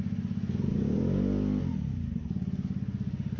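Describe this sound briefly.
A small vehicle's engine running with a steady low drone.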